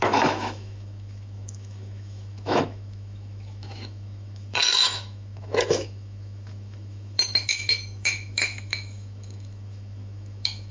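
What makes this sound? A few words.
spoon and jar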